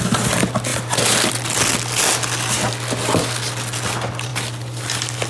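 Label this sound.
plastic packaging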